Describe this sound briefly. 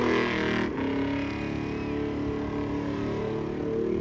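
Lowered Chevrolet Silverado pickup doing a burnout, its engine revving hard.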